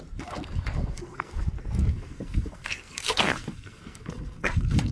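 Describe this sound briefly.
Water splashing and sloshing as a hooked thornback ray is brought up to the surface beside a kayak, with wind rumbling on the microphone and scattered knocks and clicks from handling the rod and line.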